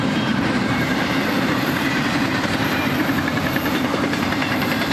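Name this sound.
freight train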